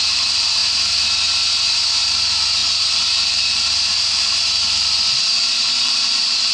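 CNC milling machine cutting aluminium with a 10 mm three-flute end mill at 4000 rpm under a mist coolant spray: a steady high hiss over the machining noise, with a low hum that drops away about five and a half seconds in.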